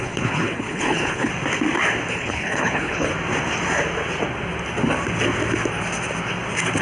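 A knife scraping and slicing along the packing tape on a cardboard box, with irregular short scratches and taps.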